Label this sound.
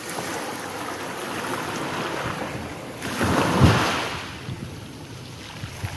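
ocean waves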